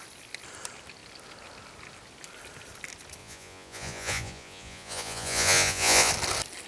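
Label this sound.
cornflake crumbs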